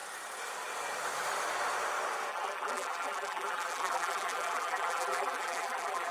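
Ex-Southern Vectis Bristol VR double-decker bus pulling away and driving past, its engine growing louder about half a second in and then running steadily.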